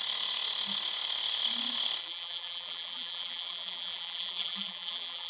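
Xiaomi Mi Portable Electric Air Compressor running steadily, a hard, buzzing drone as it pumps up a motorcycle tyre.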